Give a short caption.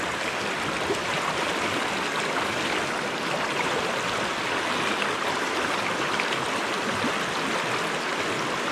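Shallow river riffle rushing steadily over stones.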